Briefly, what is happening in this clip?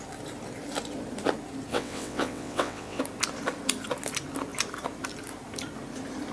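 Close-up chewing of fresh herbs, with many crisp, irregular clicks and crunches from the mouth and the leaves. A steady low hum runs underneath.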